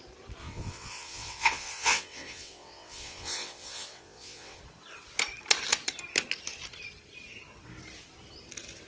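Coconut husk being torn apart on a hand-lever coconut dehusker: dry fibrous ripping and cracking snaps, with a burst of sharp ones near the middle.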